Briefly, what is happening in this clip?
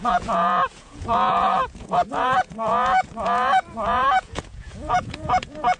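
Canada goose calling.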